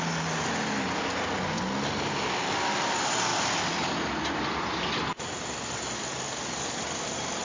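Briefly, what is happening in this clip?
Heavy road traffic at an intersection: trucks and cars driving past close by, with steady engine and tyre noise.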